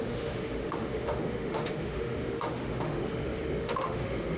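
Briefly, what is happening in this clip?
A steel ladle stirring chicken in chilli sauce around a stainless steel wok, with irregular metal-on-metal clinks and knocks against the pan. Under it runs a steady, loud background roar.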